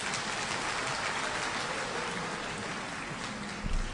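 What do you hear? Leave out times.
Audience applauding.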